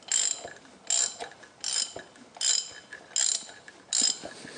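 Ratchet wrench on the crankshaft pulley bolt clicking in short bursts, about one every three quarters of a second, as the handle is swung back between pulls. It is turning a Ford Essex V6 over by hand to check the valve action after new valve stem seals.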